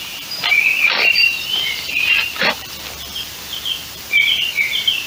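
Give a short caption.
Woodland birds chirping and singing quietly throughout, with a handful of short, sharp rustles and knocks as boots are pulled off and set down on a waterproof ground sheet.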